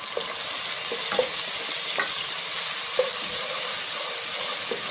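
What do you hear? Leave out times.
Ginger-garlic paste and sliced onions sizzling in hot oil.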